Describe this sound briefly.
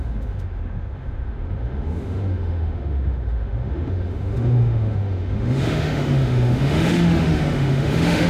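BMW 320d's two-litre four-cylinder turbodiesel, fitted with an aftermarket Supersport diesel sport exhaust, pulling steadily while driving, heard from inside the car.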